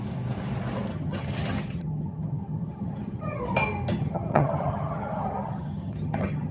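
Kitchen breakfast sounds: a plastic bag of cereal rustling as cereal is poured into a ceramic bowl, then a drawer sliding and cutlery clinking. Near the end comes one sharp knock, the loudest sound, as the bowl is set down on the benchtop.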